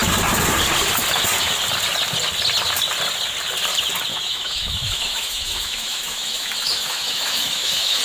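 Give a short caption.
Month-old Kadaknath chickens flapping their wings and moving about.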